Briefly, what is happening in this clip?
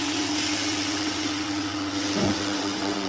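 Inside a Class 321 electric multiple unit standing and starting to move off.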